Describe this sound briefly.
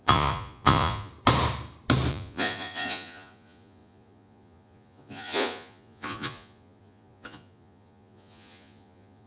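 Club hammer striking a small transformer's laminated steel core against a steel plate.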